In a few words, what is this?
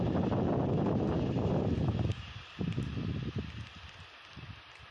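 train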